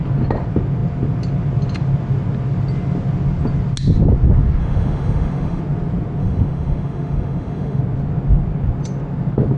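A metal step pulley and small tools handled on a wooden workbench: light clicks and taps, with one louder clank about four seconds in, over a steady low hum.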